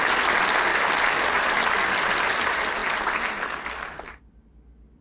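Crowd applauding, many hands clapping at once, getting slowly quieter and then cutting off suddenly about four seconds in.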